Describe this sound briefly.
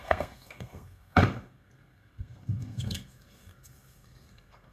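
Hands handling cardboard knife packaging and the knives' cardboard blade sleeves: intermittent scraping and rustling, with a few sharp knocks.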